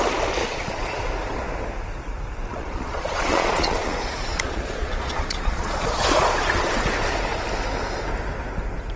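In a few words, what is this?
waves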